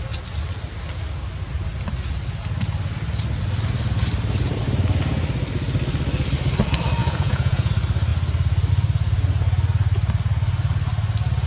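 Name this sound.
engine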